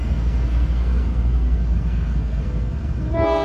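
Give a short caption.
CC 201 diesel locomotive approaching with a passenger train, its engine rumble growing louder.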